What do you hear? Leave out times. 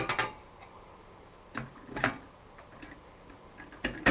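Sharp metallic clicks and clanks from the antique Columbus Gigant's cast-iron mechanism being handled, in scattered groups.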